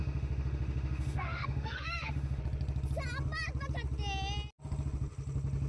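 A motorcycle engine running at low speed with a steady, even pulsing beat. A person's drawn-out calls rise and fall over it several times, and the sound drops out for a moment about four and a half seconds in.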